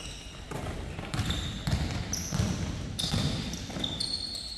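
A basketball bouncing on a court floor: about five heavy bounces, roughly two-thirds of a second apart, that stop a little past halfway. Short high squeaks sound throughout.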